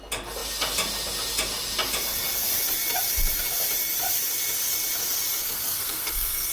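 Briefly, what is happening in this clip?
Rusty steel knife blade held against a spinning wire wheel brush, driven by hand or pedal power rather than electricity: a steady, high scraping hiss as the wire bristles strip the rust.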